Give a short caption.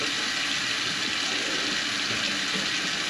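Kitchen faucet running steadily into a stainless steel sink.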